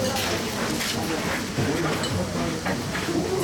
berlin wall of sound, cafe garden at plaueninsel ferry crossing, 30/08/09
Berlin, Germany